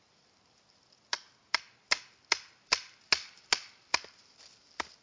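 Wooden baton striking the spine of a Habilis Bushtool knife (5-inch, 1055 carbon steel blade) to drive it down through a piece of wood. Easy taps start a little over a second in and go on in an even rhythm of about two and a half strikes a second.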